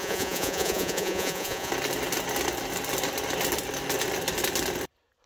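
Electric countertop blender (mixer-grinder) running steadily, blending plums and water into juice, then stopping abruptly about five seconds in.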